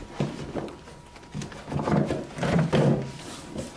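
The deflated drop-stitch hull of an inflatable canoe is being folded over by hand: rubbery handling and rustling noise from the stiff hull material, a few light knocks, and one sharp thump about three seconds in.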